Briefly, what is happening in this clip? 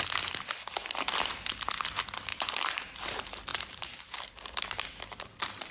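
Plastic snack wrapper crinkling in the hands, with a bag of M&M's Crunchy Cookie candies being torn open. The crackling comes in bouts with a few short pauses.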